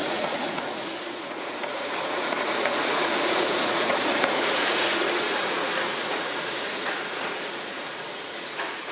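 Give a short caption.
Keihan 700 series two-car electric train running along street track. Its wheel and running noise swells to a steady rush as it passes close, with occasional clicks from the rails.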